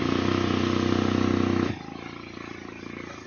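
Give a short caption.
ATV (quad bike) engine running.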